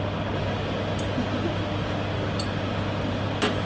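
Steady fan hum with a few light clinks of metal tongs against a ceramic plate, the loudest about three and a half seconds in.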